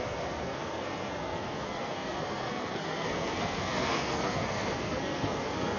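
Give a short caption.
Small waves of a calm sea washing onto a sandy beach in a steady rush of surf.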